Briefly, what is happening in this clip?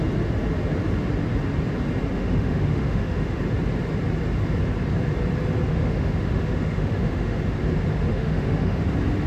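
Inside a 2006 New Flyer electric trolleybus under way: a traction-motor whine rises and falls with the bus's speed over a steady road rumble.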